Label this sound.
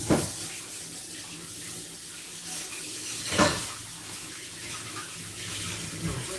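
water tap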